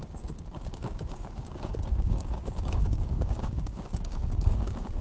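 A paint horse walking on a wet, muddy dirt track: a steady run of hoofbeats.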